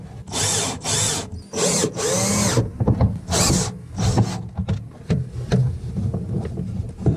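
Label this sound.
cordless drill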